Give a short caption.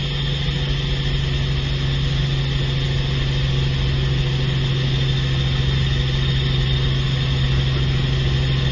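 Helicopter in flight heard from inside the cabin: a steady engine and rotor drone, with a strong constant low hum and a fainter high whine that do not change.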